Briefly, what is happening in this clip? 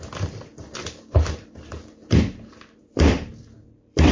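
Sneakers stomping and grinding a broken pumpkin on a wooden floor: a long, irregular string of thuds as the rind and flesh are crushed underfoot. A few of the impacts are longer and noisier than the rest.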